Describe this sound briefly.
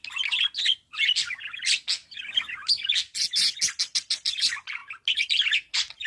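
Budgerigars warbling and chattering: a continuous stream of quick chirps, squeaks and clicks.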